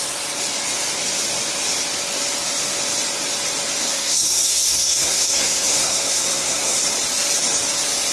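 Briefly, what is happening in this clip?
Pressure washer's high-pressure jet hissing steadily against stone paving tiles, over the steady hum of its motor and pump.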